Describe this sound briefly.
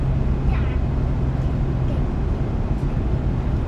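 Airbus A340-300 cabin noise in flight: the steady low drone of the engines and rushing air, with a constant deep hum.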